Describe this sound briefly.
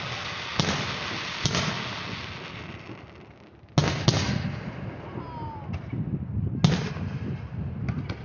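Aerial firework shells bursting overhead.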